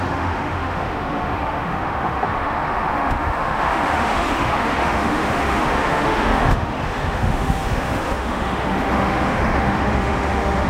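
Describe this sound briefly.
Road traffic noise from the street.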